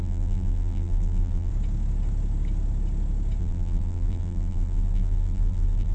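Heavy diesel engine idling, a steady low drone, with faint, regular ticking about two to three times a second over it.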